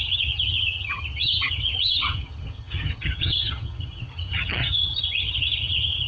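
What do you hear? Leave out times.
Small songbirds chirping and twittering faintly in repeated bursts, over a low steady rumble, with a few soft thumps.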